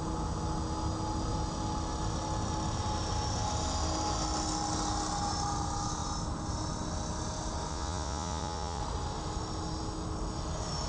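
Align T-REX 500 electric RC helicopter in flight: a steady buzzing whine from its motor and rotor blades. The whine swells about three and a half seconds in, fades, and swells again near the end as the helicopter manoeuvres. A low rumble runs underneath.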